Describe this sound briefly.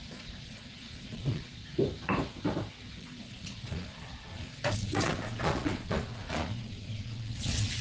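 Scattered clicks, knocks and scrapes of a plastic spatula against a stone mortar and plastic bowls as chilli paste is scraped out.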